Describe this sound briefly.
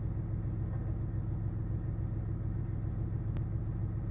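Peterbilt 579 truck's diesel engine idling, heard inside the cab as a steady low drone.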